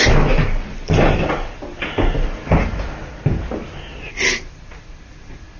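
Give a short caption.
Footsteps and light knocks on old wooden floorboards, with two brief rustles.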